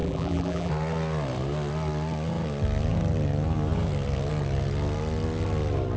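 Motorcycle engines running at a hill climb: a steady low engine note, with an engine revving up and down over it again and again, its pitch rising and falling.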